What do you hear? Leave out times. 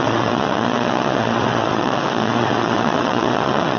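Steady hum and rumble of CPTM electric commuter trains at a station, with a constant low drone under an even wash of noise.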